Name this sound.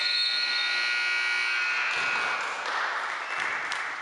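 scoreboard horn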